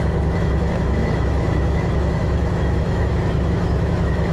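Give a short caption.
A Norfolk Southern freight train passing.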